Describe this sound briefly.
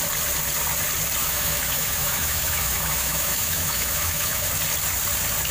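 Steady trickle of running water at a koi pond.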